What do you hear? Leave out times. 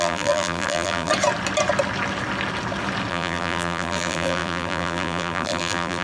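A spoon stirring crabs and vegetables in coconut milk in a pan, with scattered clinks and scrapes against the pan over a steady cooking hiss.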